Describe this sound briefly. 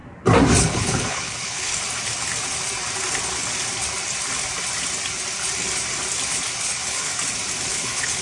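Panasonic top-loading washing machine: a single sharp click.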